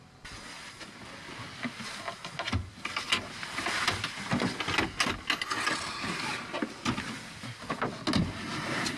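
Irregular clicks, knocks and clunks of a camper van's interior fittings being handled, a table top set aside and the cab seat worked, over a steady hiss; a heavier thud comes near the end.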